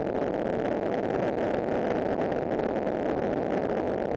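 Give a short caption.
Honda NTV600 V-twin motorcycle engine running at steady road speed, mixed with a steady rush of wind, heard muffled through a handlebar-mounted action camera in its case. The engine is recently rebuilt.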